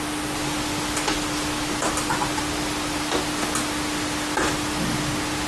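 Light, scattered key clicks from typing, about seven taps with the strongest near the end, over a faint steady electrical hum.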